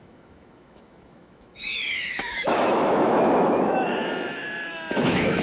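Sudden loud crash about one and a half seconds in, over a high scream that falls in pitch. Crashing noise follows, dips briefly, then surges again with a wavering cry in it.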